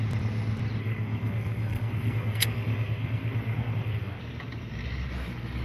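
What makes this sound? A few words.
engine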